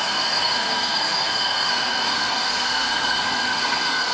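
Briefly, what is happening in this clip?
Rail snow blower running steadily as it clears snow from the tracks: a rushing blast of air and snow with a steady high whine held throughout.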